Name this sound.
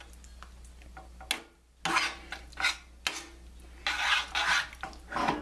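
spoon stirring pan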